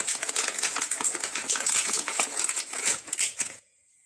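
Plastic blister packaging being handled and opened: a rapid, irregular run of sharp crackles and clicks that cuts off abruptly near the end.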